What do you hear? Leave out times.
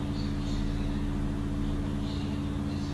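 Steady low background hum with a constant drone and a hiss of noise over it.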